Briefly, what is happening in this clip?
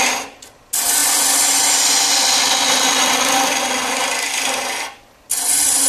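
A gouge shaving the stem of a spinning mesquite goblet on a wood lathe, over the lathe's steady hum.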